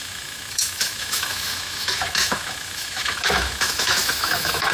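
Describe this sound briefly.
Small irregular clicks, taps and scrapes from metal tweezers and fingers working the side-switch circuit board in a BLF Q8 flashlight.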